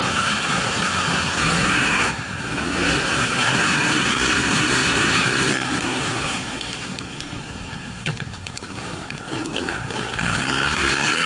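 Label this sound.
ATV engine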